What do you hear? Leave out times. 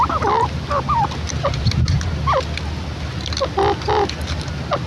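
Grey francolin giving faint, short clucking notes: a few scattered ones.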